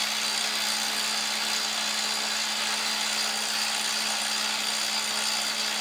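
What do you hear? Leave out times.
Truck-mounted borewell drilling rig running steadily while drilling, with compressed air blowing the rock cuttings out of the bore as dust: a continuous rushing noise over a steady low hum.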